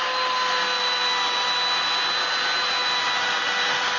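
Bosch router running at full speed with a steady high whine, routing out a hinge recess in a timber door frame.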